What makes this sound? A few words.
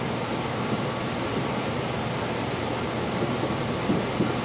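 room noise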